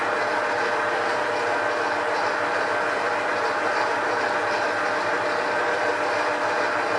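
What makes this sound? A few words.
metal lathe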